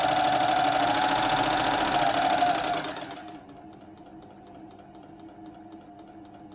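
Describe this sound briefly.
APHA Adler sewing machine with its cover off, its belt-driven electric motor turning the exposed mechanism.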